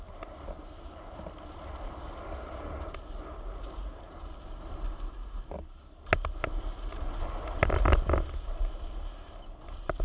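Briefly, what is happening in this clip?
Wind rushing over a helmet-mounted camera on a mountain bike riding downhill on a dirt trail.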